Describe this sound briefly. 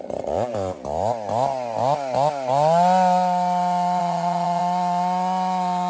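Two-stroke chainsaw cutting into a standing tree: the engine runs at full throttle in the cut, its pitch dipping and recovering under load, and drops back to idle between cuts several times.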